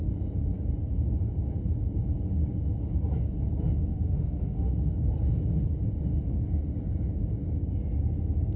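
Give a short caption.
Steady low rumble of a commuter electric train running at speed, heard from inside the passenger car: wheels on the rails and running noise.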